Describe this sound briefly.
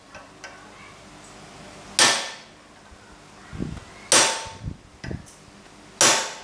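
Hammer striking a hand-held steel tool set on red-hot steel clamped in a vise: about fifteen sharp metallic strikes, each with a brief ring, coming singly and in quick pairs at an uneven pace.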